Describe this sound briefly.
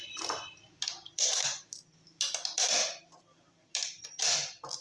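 Cartridges in .308 (7.62×51 mm) being pressed one at a time into an HK G3 rifle box magazine, each round snapping into the feed lips with a sharp metallic click.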